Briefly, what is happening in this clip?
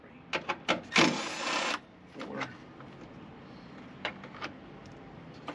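Cordless power tool with an 8mm socket spinning bolts out.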